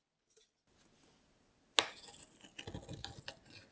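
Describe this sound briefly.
Nutella jar being opened.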